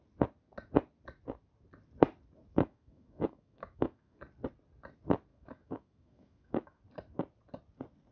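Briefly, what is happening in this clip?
Crunching and chewing of brittle, snow-white food, bitten and chewed right by a clip-on microphone.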